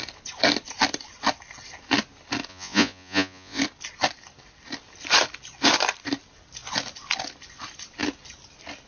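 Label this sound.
ice chewing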